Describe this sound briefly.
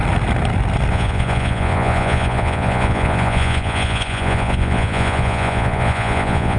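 Steady, loud rush of freefall wind blasting over a body-worn camera's microphone during a skydive.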